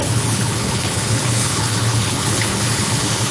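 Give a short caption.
Food sizzling on a hot flat-top griddle: a steady frying hiss, with a few faint clicks.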